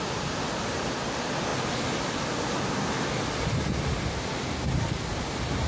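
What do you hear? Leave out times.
Steady rushing roar of a tall waterfall's water crashing down.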